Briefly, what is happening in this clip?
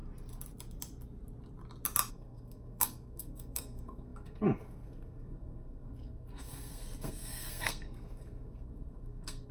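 Snow crab leg shells being cracked, snapped and picked apart by hand and teeth, with scattered sharp cracks and crunches and some chewing.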